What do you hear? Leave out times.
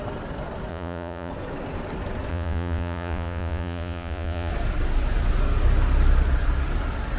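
Street traffic: a motor vehicle's engine running close by.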